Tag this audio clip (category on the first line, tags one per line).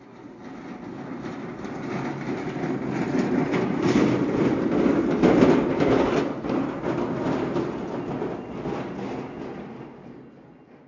Sound effects > Objects / House appliances
big
cart
pass-by
Phone-recording